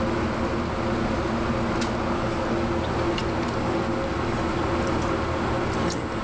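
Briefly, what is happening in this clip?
Steady mechanical hum of commercial kitchen ventilation, with several held tones and a few faint clicks.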